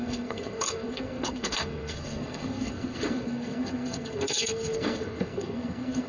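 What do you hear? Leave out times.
Wooden shipping crate being pulled apart by hand: scattered knocks and clatters of loose wooden slats against the crate.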